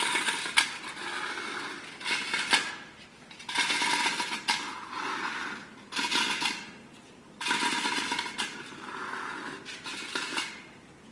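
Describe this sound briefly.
Metal pails played as percussion on a stage floor.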